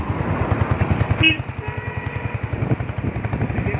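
Motorcycle engine running with a rapid, even train of firing pulses while the bike rides along; a short high beep cuts in about one and a half seconds in.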